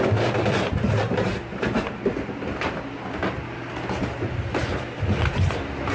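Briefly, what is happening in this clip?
A run of irregular knocks and clicks, like things being handled or moved, over a faint steady low hum.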